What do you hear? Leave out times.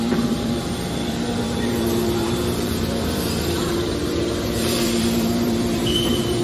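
Hydraulic power unit of a scrap metal baler running, its electric motors and pumps giving a steady hum with a held whine.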